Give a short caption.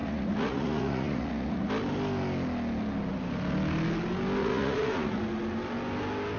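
Car engine revving.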